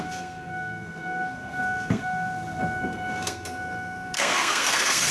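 A Ford F-150 is started with the key. A steady high tone sounds while the key is on, with a few light clicks. About four seconds in, the starter cranks the engine through the newly replaced starter solenoid and the engine starts and runs.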